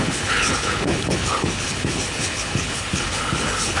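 Dry-erase marker writing on a whiteboard: a faint scatter of soft taps and brief squeaks from the tip on the board.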